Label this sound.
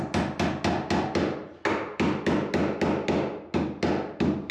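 hammer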